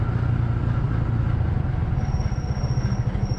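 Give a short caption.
Motorcycle engine running steadily at riding speed, heard from the rider's seat.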